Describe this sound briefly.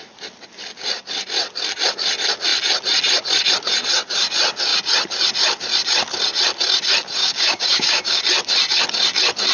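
Boreal 21 aluminium folding bow saw, fitted with a fine-toothed blade, cutting through a fallen willow log in rapid, even back-and-forth strokes.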